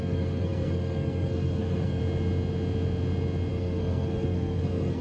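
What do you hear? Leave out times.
Cabin noise inside a Boeing 717 in the climb: the steady drone of its rear-mounted Rolls-Royce BR715 turbofans, with a constant low hum and a few steady whining tones over airflow noise.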